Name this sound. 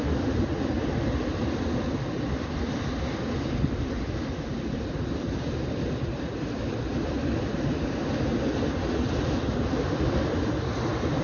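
ocean surf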